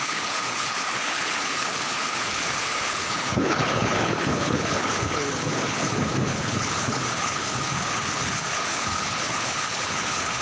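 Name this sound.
rain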